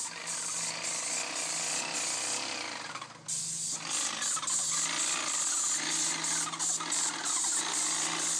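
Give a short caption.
Airless paint sprayer at work: the pump unit hums steadily while the spray gun hisses in long bursts, stopping and starting many times as the trigger is released and pulled.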